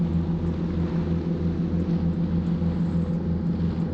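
Boat engine running steadily: a low hum with a throb about four times a second.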